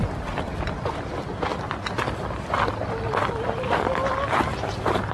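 Footsteps on dry paddock dirt, a run of short uneven taps and knocks. A held, pitched vocal sound lasts about a second and a half a little after the middle.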